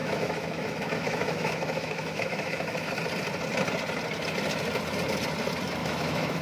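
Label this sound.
combine harvester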